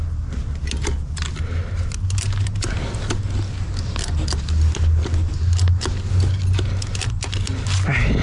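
Metal ratchet buckle on a ratchet strap being worked by hand: irregular sharp clicks and clinks as the strap is tightened, over a steady low rumble of clothing rubbing on the microphone. A louder rush of noise near the end.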